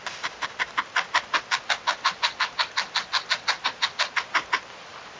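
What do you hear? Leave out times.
Barbed felting needle stabbing repeatedly through wool into a foam felting pad.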